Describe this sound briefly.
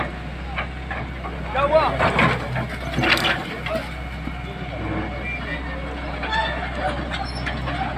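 Hydraulic excavator's diesel engine running steadily as its bucket breaks down brick and concrete-block walls, with several crashes of falling masonry. Men's voices and shouts come and go over it.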